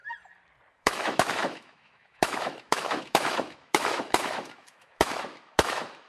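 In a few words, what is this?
shotgun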